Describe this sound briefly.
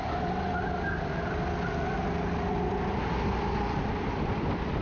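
Onboard sound of a rental kart's small engine running hard, its pitch rising and falling with the throttle through the corners.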